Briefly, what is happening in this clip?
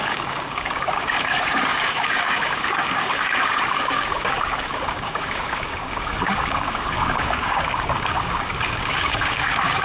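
Water poured from a plastic five-gallon bucket into another bucket, splashing and trickling steadily as gold-sluice concentrate is rinsed into it. A few sharp knocks break in.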